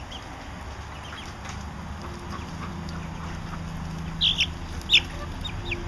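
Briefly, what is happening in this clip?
Five-week-old brown leghorn and mixed-breed chicks cheeping: short, high peeps that fall in pitch, coming in quick clusters while they peck at food, with a few sharp clicks.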